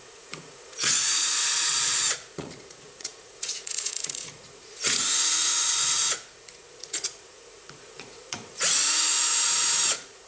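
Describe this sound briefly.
Ryobi cordless drill with a screwdriver bit backing out the battery-plate screws of a camcorder.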